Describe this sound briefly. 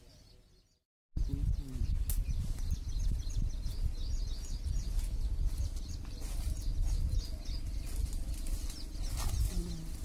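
Small birds chirping repeatedly in the open air over a faint steady background.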